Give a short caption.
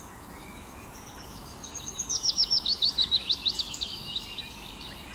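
Songbirds singing.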